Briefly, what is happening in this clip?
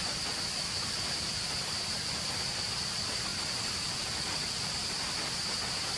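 Insects in the forest droning steadily with one unchanging high-pitched note, over a soft even hiss.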